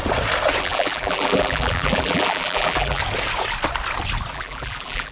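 Water splashing and sloshing as golden retrievers wade through shallow lake water, an uneven run of small splashes with no break.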